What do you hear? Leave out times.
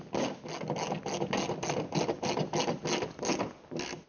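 Hand ratchet wrench clicking in quick repeated strokes as it tightens a bolt into aluminum.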